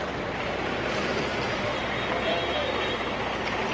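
Steady road-traffic noise with faint voices in the background, a continuous even rumble and hiss with no distinct events.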